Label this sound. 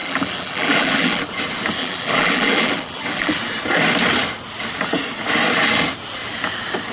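sewer camera cable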